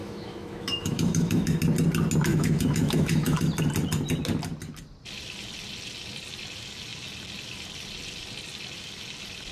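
Eggs beaten with a fork in a ceramic bowl: a couple of clinks, then a fast, even run of clinking strokes for about four seconds. After a sudden cut, a steady sizzle of tomato slices frying in olive oil and butter under a glass lid.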